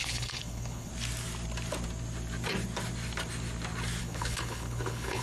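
Scattered light clicks and rubbing from SATA power and data cables being handled and pushed onto drive connectors inside a PC case, over a low steady hum.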